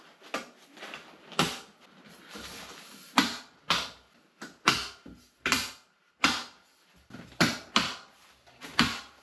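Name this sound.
construction work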